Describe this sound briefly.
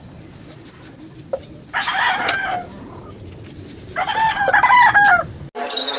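Chickens clucking and calling.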